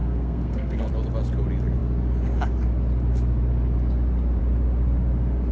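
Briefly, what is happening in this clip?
Tour bus idling: a steady, low engine hum that holds level throughout.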